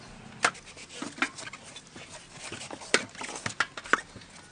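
Knives peeling and cutting the rind off yellow melons: a run of sharp knife strokes and clicks at irregular intervals, about six in all, with scraping between them.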